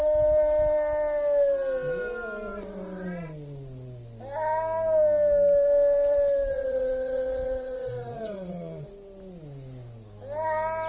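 Two male cats caterwauling at each other in a territorial standoff just before a fight: long, drawn-out yowls from two voices at once, one high and one low. The high yowls come loudest three times, a few seconds apart, each falling away at its end, while the lower one wavers up and down beneath them.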